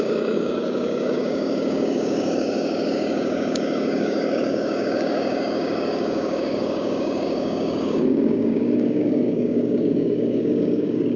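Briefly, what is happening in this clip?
RC crawler drivetrain, electric motor and gears, running steadily as a tracked Traxxas TRX-4 crawls over gravel and grass.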